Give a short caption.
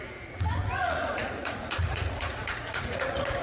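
Indoor basketball game: sneakers squeaking on the hardwood gym floor and the ball bouncing, with spectators' voices.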